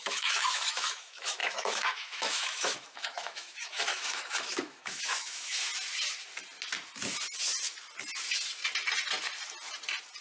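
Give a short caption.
Rustling and crackling of a rolled diamond-painting canvas and its plastic protective film as hands unroll it and smooth it flat, with many small clicks and scrapes.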